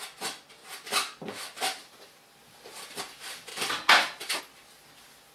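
Lemon peel being grated on a flat hand grater: a run of short, irregular scraping strokes, mixed with clinks of kitchen dishes.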